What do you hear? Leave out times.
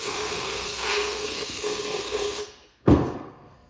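Light rubbing and rustling.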